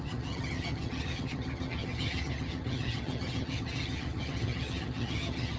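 A boat's engine running steadily with a low, rapidly pulsing hum. Scattered high squeals over it, likely from the gulls.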